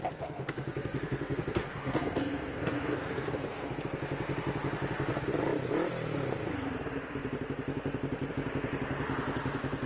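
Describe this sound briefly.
Motorcycle engine running under way, with wind rushing over the microphone.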